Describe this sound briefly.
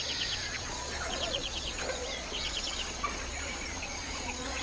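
Dawn chorus in the African bush: many birds chirping and trilling, over a steady high-pitched hum.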